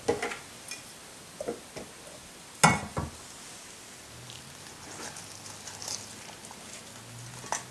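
A few sharp kitchen knocks on a wooden cutting board, the loudest about two and a half seconds in. After that come faint, wet handling sounds as gloved hands pull apart soaked dried chiles in a glass bowl, over a low steady hum.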